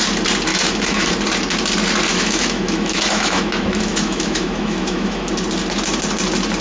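Plastic instant-ramen packets crinkling and rustling as they are handled and torn open, a run of small irregular crackles, stronger about two and a half seconds in, over a steady low hum.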